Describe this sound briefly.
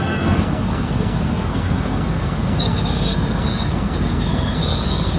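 A large vehicle engine runs steadily under street traffic noise, with voices now and then.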